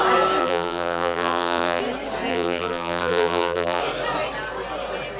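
Several people talking and exclaiming over one another at once: a room of excited chatter, loudest at the start and easing off a little toward the end.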